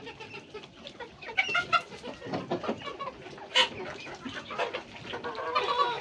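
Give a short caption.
A flock of chickens clucking.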